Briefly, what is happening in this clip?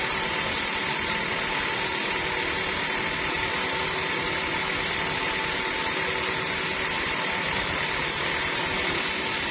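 Band sawmill blade cutting lengthwise through a large, very hard log. It makes a steady, even sawing noise with a high ringing whine that holds throughout.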